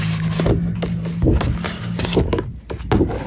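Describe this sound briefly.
Paper stickers with a laminated top layer being peeled off their cut sheet and handled: crinkly tearing and rustling with scattered light taps and scrapes.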